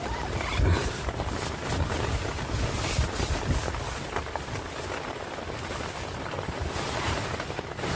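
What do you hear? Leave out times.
Rain pattering on nylon tent fabric, heard from inside the tent, mixed with the crinkling and rustling of a wet plastic rain poncho being pulled off.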